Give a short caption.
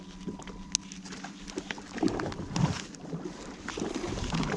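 Boat motor humming steadily at low speed, with scattered knocks and rustling, and a faint high beep that comes and goes.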